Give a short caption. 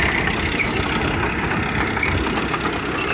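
Diesel engines of heavy earthmoving machinery, a small bulldozer and dump trucks, running continuously.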